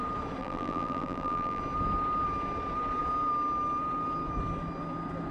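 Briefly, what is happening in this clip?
Heavy wrecker's diesel engine running steadily while a backup alarm beeps in three long runs.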